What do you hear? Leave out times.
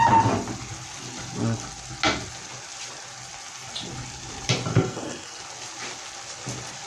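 Tomato sauce with garlic and parsley frying in a non-stick frying pan, a steady low sizzle with scattered sharp pops and spits.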